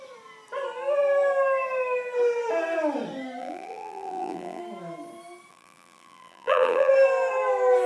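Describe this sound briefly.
Cocker spaniels howling, set off by an ambulance siren.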